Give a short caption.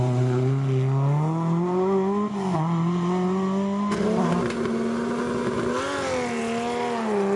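Historic rally cars on a stage at full throttle, one after another, their engine pitch climbing and falling again and again as they shift gear and lift off.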